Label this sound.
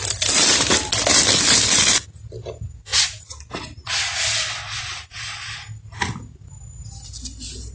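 plastic wrapping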